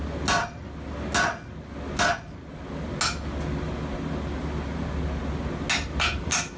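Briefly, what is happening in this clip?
Sledgehammer and hand hammer blows on red-hot steel on an anvil: a striker and a smith forging a hammer head, driving a drift through its eye.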